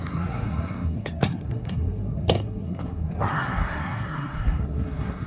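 Handling noises as a small mangrove snapper is held and measured on a wooden table: a few sharp clicks and taps, and a short rustle near the middle, over a low steady rumble.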